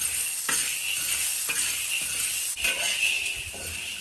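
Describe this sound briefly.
Metal spatula scraping a hot, still-wet iron wok with a sizzle.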